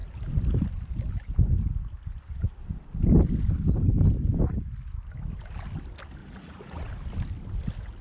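Wind buffeting an action camera's microphone: an uneven low rumble that swells and fades in gusts, strongest about three and a half seconds in.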